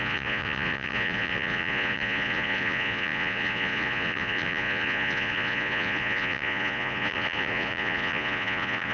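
Model train's motor and wheels running along the track, heard up close from the train itself: a steady whirr with sharp clicks as the wheels cross rail joints and pointwork, a cluster of them about seven seconds in.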